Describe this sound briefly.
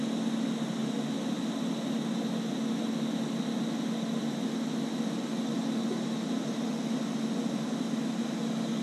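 TIG welding arc burning.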